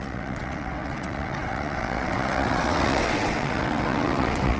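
A car passing close by on the road, its tyre and engine noise swelling to a peak about three to four seconds in and then easing, over a low steady rumble of traffic and wind.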